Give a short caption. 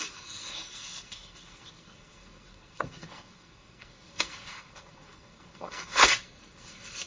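Clear polyethylene plastic bag crinkling and rustling as a boxed appliance part is handled and pulled out of a foam packing insert, with foam pieces rubbing. A few sharp knocks stand out.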